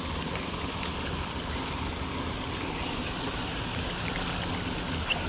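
Steady rush of water from a small creek waterfall running into a shallow pool.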